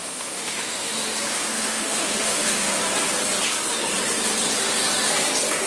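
Steady rushing, gushing water, starting abruptly right at the start.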